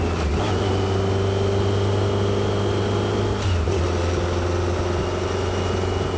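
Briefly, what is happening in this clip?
BMW K1100LT's liquid-cooled inline-four engine running under way, its note stepping up and down in pitch several times with throttle and gear changes, over a steady rush of wind.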